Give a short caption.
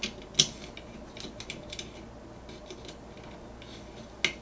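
Light, irregular clicks and ticks of a small hex key driving M3x6 screws into a printed-plastic 3D-printer toolhead, in scattered clusters.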